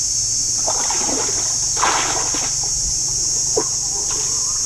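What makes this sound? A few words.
water splashing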